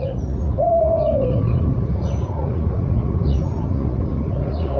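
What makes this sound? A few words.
dove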